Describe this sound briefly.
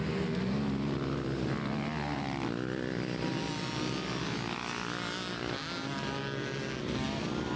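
Many youth racing ATV (quad) engines running together, revving hard as the pack launches and races away.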